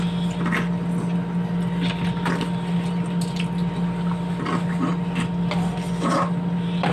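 Eating sounds: chewing with soft squishy mouth noises and a few light clicks and taps, the sharpest a little past halfway, over a steady low hum.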